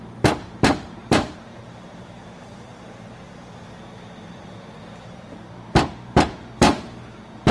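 Impact wall anchors being knocked into drilled holes in the wall: four sharp knocks about half a second apart near the start, then three more near the end.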